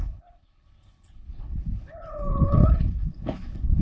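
A cat meowing once: a single drawn-out meow of about a second, starting about two seconds in and rising in pitch at its end, over a low background rumble.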